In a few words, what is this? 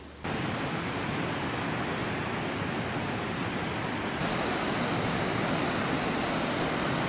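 river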